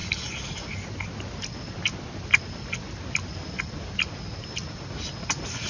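Close-up eating of cooked balloon frog: wet chewing with sharp, irregular crunches and clicks, a few each second, as the small bones are bitten.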